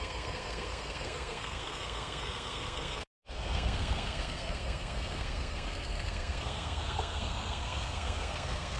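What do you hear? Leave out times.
Steady rushing outdoor noise with a low rumble, typical of wind on the microphone by open water.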